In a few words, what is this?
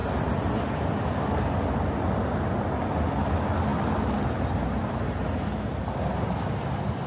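tram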